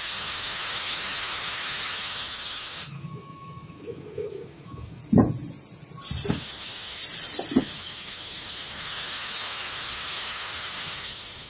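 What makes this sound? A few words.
hiss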